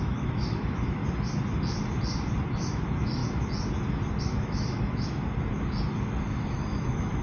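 Steady low rumble of traffic, with a run of short high-pitched chirps on top, about two a second, which stop about six seconds in.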